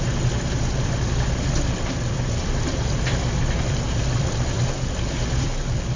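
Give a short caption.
Shrimp frying in an electric deep fryer: a steady sizzle of bubbling hot oil over a constant low hum.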